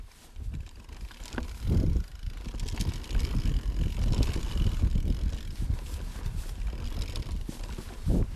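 Mountain bike riding fast over a stony trail: tyres rumbling and thudding over rocks, the bike rattling with sharp clicks at each bump, and wind on the microphone. It grows louder about half a second in.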